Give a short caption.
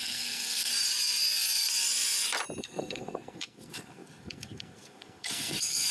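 Cordless circular saw cutting through pine 2x4 boards in separate cuts.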